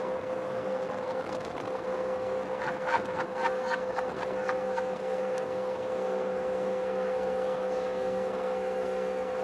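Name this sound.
boat engine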